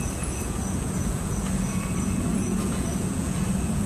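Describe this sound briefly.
Insects trilling.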